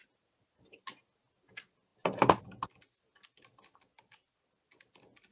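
Keys tapped, typing: a few scattered keystrokes, a quick run of louder ones about two seconds in, then only faint taps.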